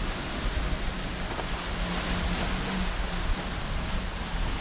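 Rough surf washing and breaking, with wind buffeting the microphone and a boat's engine droning low and steady underneath.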